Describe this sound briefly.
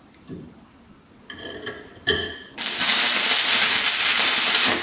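Small steel parts clink as they are handled.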